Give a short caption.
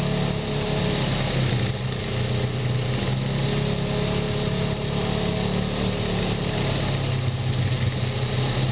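Side-by-side UTV engine running under way on a rough dirt trail, its pitch rising and falling with the throttle, over a steady hiss.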